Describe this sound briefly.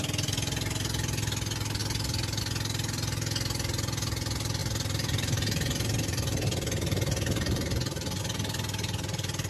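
Suzuki Skydrive 125 scooter's single-cylinder four-stroke engine running steadily while riding, with steady road and wind noise over it.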